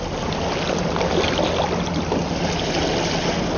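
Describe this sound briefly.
A fishing boat's engine running with a steady low hum, under the noise of water washing against the hull and wind.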